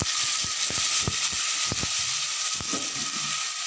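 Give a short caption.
Water poured into an aluminium pot of onions and tomatoes frying in hot oil, the oil sizzling hard with sharp crackling pops scattered throughout.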